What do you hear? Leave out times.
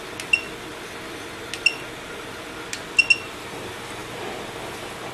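Push-button keys on a home-built ProtoPhone GSM phone pressed one at a time, about fourteen presses. Each press gives a sharp click and a short high beep from the board's buzzer, confirming the keypress.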